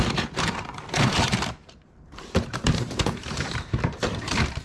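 Rustling, crinkling and clattering of stored items being moved and handled while rummaging through the unit, with a short lull about two seconds in.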